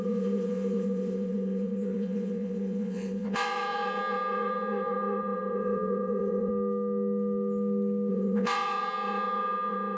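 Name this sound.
church bell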